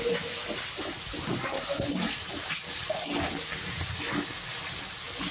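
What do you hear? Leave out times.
Spice masala with tomato pieces frying in oil in a steel kadai, sizzling steadily while a metal spatula stirs it, with several sharp clinks and scrapes of the spatula against the pan.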